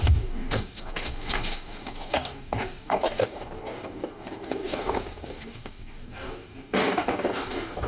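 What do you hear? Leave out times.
Small cardboard trading-card box being handled and opened by hand: irregular rustling, crinkling, taps and light knocks of the cardboard.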